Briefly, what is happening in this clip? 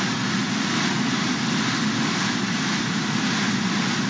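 River rapids rushing: a steady, loud noise of whitewater churning over rock, unchanging throughout.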